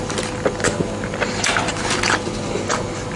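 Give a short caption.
A person biting and chewing a mushroom-topped coney dog in a soft bun.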